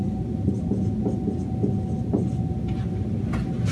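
Whiteboard marker rubbing across a whiteboard in short writing strokes, over a steady low room hum with a faint steady tone. A louder brief brushing sound comes near the end.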